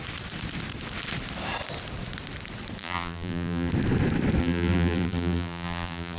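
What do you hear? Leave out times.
Small campfire of damp twigs and sticks crackling and popping as the damp wood just starts to catch.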